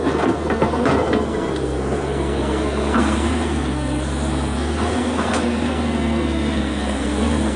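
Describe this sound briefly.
Kobelco SK210LC hydraulic excavator's diesel engine running steadily, its pitch stepping up and down as the hydraulics take load while the bucket digs and lifts soil. Scattered sharp knocks from the bucket and clods of earth and stone.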